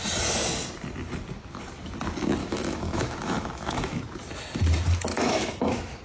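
Rustling and scraping of a motorcycle seat cover being stretched by hand over its plastic seat base. Near the end come a few knocks as the pneumatic staple gun is brought up against the seat.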